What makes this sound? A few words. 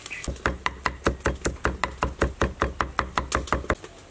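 cleaver chopping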